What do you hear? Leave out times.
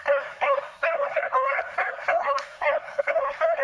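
Beagles baying on a running trail in a rapid string of short, pitched barks.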